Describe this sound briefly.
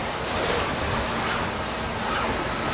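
Vehicle assembly plant floor noise: a steady din of line machinery, with a couple of brief high-pitched hisses and a few light knocks.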